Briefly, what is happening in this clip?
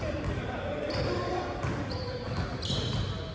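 A basketball bouncing and being dribbled on a hardwood gym floor in a pickup game, with players' voices calling out, all echoing in a large gymnasium.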